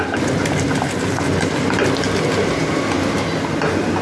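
Wooden spoon beating and stirring mashed potato in an aluminium saucepan, with irregular knocks and taps against the pan over a steady low rush.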